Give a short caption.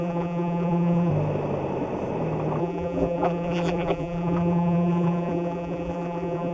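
Car engine and tyre noise on a wet road, heard from inside the cabin through a windscreen dashcam. The low engine hum rises and falls in pitch several times as the car drives.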